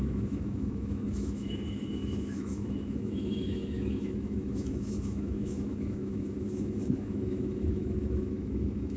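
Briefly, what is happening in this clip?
Pencil scratching on paper in short, irregular strokes as a drawing is sketched and shaded, over a steady low hum.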